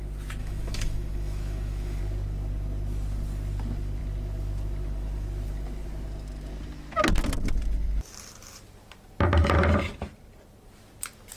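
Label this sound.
knife chopping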